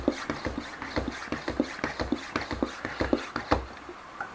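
Bicycle pump being worked fast, inflating a 26x4.0 fat-bike tyre: quick rhythmic pumping strokes, about four a second, that stop about four seconds in.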